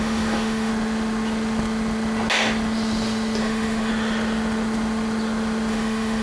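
Steady low hum, one tone with a fainter higher one above it. A single sharp click sounds about two seconds in.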